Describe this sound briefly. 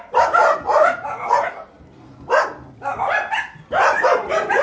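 Many kennelled dogs barking at once, a dense, overlapping chorus with a couple of short lulls.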